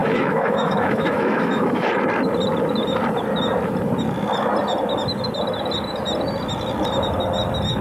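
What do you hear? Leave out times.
Killdeer calling.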